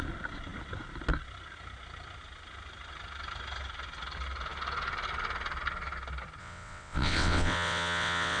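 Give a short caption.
Ursus C-360 tractor's four-cylinder diesel running steadily and growing louder as it approaches with a manure spreader.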